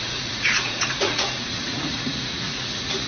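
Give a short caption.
A steady hiss.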